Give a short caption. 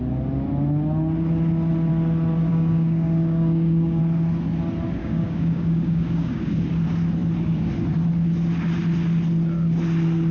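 Daher TBM-960 single-engine turboprop on its takeoff roll.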